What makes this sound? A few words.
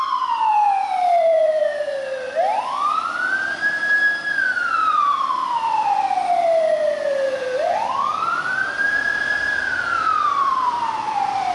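siren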